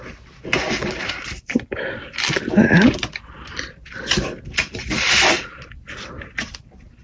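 Cardstock rustling and scraping as hands slide, turn and press a folded card on a cutting mat, in several short, irregular bursts.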